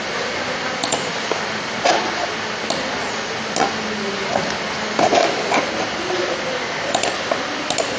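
Irregular clicking of a computer mouse and keyboard: about fifteen sharp, unevenly spaced clicks over a steady low hiss.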